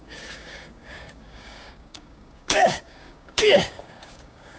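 A man grunting twice with effort, about a second apart past the middle, each grunt sharp and falling in pitch, as he puts force into a hammer-and-chisel attack; before that only low room noise.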